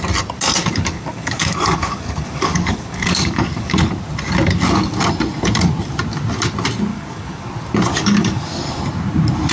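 Plastic parts of a transformable robot toy figure clicking and knocking irregularly as hands line up and press the body section's tab into its slot, with the sharpest knock about three seconds in.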